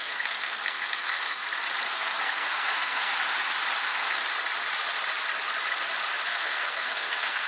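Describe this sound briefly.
Gasoline pouring from a plastic gas can into a portable generator's fuel tank.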